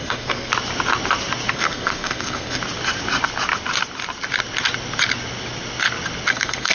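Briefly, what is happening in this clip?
Small hard plastic clicks and snaps from a Plarail toy train car being handled and taken apart.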